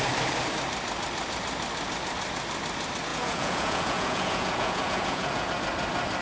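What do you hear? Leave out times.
Tractor engine running steadily to drive a pump that sucks water out of a flooded well through a suction hose.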